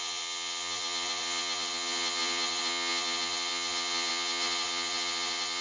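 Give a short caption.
AC TIG welding arc on aluminium, set to 120 Hz AC frequency, with the foot pedal pushed all the way down, laying a bead with 4043 filler rod.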